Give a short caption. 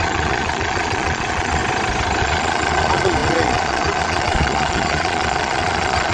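Mahindra Arjun Novo tractor's diesel engine running steadily under load while it pulls a spring-tine cultivator through the soil.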